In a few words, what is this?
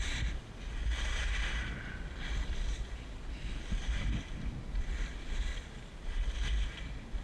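snow carving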